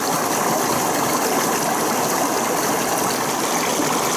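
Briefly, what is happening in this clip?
Mountain stream water running over rocks.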